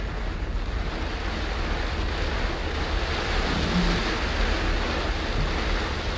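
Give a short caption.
Car tyres hissing on a rain-soaked road, with rain on the car, over a steady low road rumble.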